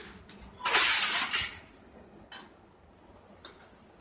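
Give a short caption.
Rebar flash butt welder.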